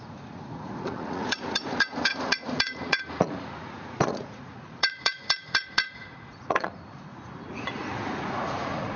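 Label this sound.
metal parts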